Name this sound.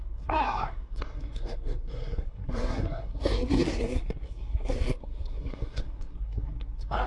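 eating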